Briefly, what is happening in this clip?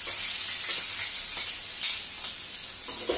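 Chopped onions frying in hot oil with mustard and cumin seeds.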